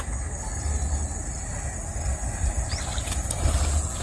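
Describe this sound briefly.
Wind rumbling on the microphone, with a few sharp taps as a hooked catfish is dragged and flops on dry dirt.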